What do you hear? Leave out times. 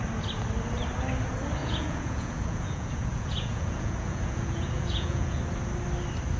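Outdoor garden ambience.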